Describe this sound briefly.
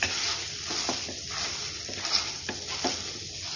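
Boiled potatoes being mashed and stirred with spices in oil in a hot kadai: a steady sizzle with irregular taps and scrapes of the utensil against the pan.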